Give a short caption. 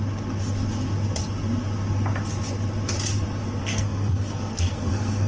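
Plastic dough scraper chopping through a log of bread dough.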